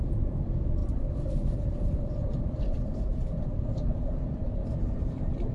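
Cabin noise of the Shanghai Transrapid maglev train accelerating through about 175 to 190 km/h: a steady low rumble with a faint whine creeping slightly up in pitch.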